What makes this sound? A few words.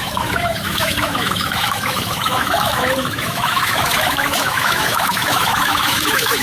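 running water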